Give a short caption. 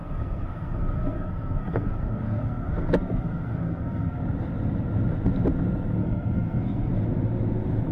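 Electric commuter train heard from inside the car: a steady hum with a few sharp clicks while it stands.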